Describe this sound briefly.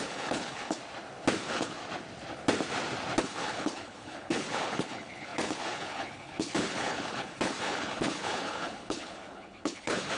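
A firework battery (cake) firing shot after shot.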